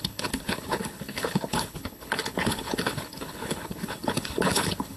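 A mixing utensil stirring clear glue and borax activator in a plastic tub: irregular clicks, taps and scrapes of the utensil against the plastic as the glue is being activated into slime, with one sharper knock near the end.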